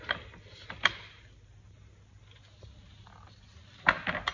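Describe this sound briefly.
Scattered light clicks and knocks, some in quick little clusters, coming in two spells.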